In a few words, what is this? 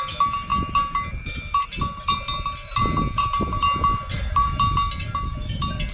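cowbell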